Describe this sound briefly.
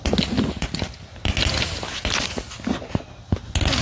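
Aerial fireworks going off.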